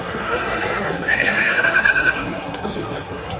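A horse whinnying: shorter high calls near the start, then a long quavering whinny about one and a half seconds in that wavers up and down and falls slightly in pitch for about a second.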